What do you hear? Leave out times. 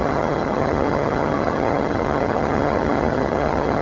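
V/Line N class diesel-electric locomotive idling close by, a loud, steady engine rumble with a fast even pulse underneath. It stays unchanged throughout.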